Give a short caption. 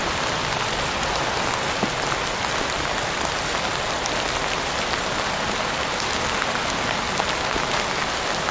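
Steady rain falling, an even hiss with scattered louder drops ticking through it.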